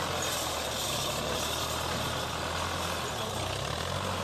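Belarus 510 tractor's diesel engine running steadily.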